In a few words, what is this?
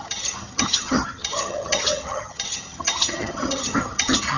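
plate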